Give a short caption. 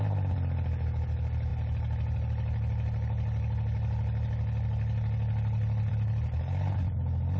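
Twin-turbo V6 of an Alfa Romeo Giulia Quadrifoglio, breathing through an Akrapovič Evolution exhaust with open downpipes, starts with a loud flare and settles to a steady idle.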